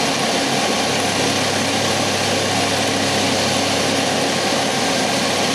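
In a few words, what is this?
metal lathe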